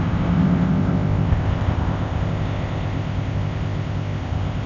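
A motor vehicle engine running with a steady low rumble.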